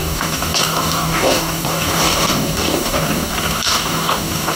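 A person chewing seafood-boil food, faint, with a few soft wet mouth clicks, the sharpest about four seconds in.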